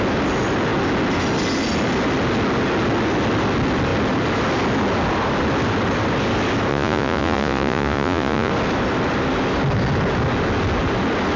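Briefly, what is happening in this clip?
Double-stack container freight train's cars rolling past close by: a steady, loud rumble of steel wheels on rail.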